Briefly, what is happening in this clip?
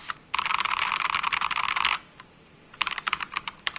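Akko 3098B mechanical keyboard with Akko CS Silver linear switches and PBT double-shot keycaps, factory-dampened with silicone foam in the case and EVA foam between plate and PCB, being typed on fast. The keystrokes clatter in long runs broken by short pauses, unprocessed.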